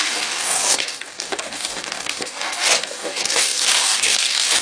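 Gift wrapping paper being torn and crinkled by hand: an irregular run of rustles and short rips.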